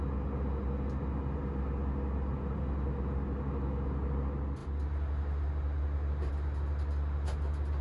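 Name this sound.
airliner cabin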